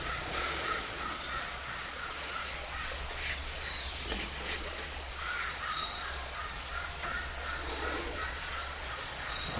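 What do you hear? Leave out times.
Insects calling in a steady, unbroken high-pitched drone.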